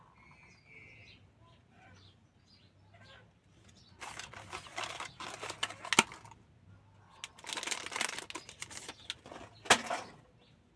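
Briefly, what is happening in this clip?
Trading cards handled and slid against each other in the hands, in bursts of rustling and scraping with sharp clicks.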